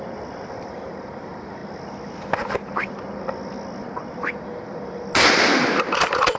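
A single loud gunshot about five seconds in, its report dying away over about a second, over a steady high drone of insects. A few faint clicks come before it.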